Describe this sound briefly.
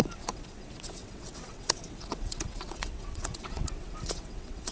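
Goat grazing close by: faint, scattered sharp clicks and snaps as it bites off plants among the stones.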